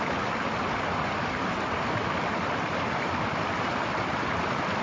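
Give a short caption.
Clear stream water falling in a small cascade over rocks into a shallow pool: a steady splashing and babbling that holds even throughout.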